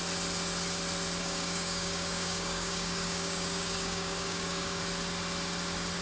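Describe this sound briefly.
Skid-steer loader engine running steadily while its hydraulic hopper broom spins, sweeping gravel and dirt debris into the hopper.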